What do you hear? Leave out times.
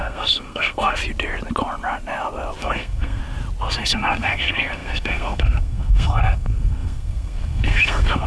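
A man whispering in short phrases, over a gusty low rumble of wind on the microphone.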